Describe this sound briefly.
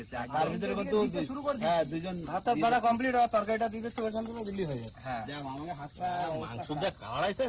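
Steady, high-pitched drone of insects from the mangrove scrub, with a man's voice over it.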